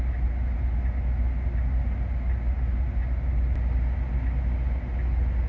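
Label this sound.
HVAC blower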